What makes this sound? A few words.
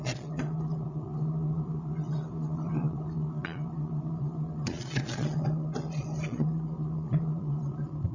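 plate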